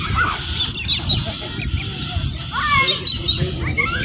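A chorus of birds calling: many short rising and falling calls and high twittering, busiest near the end, over a low rumble.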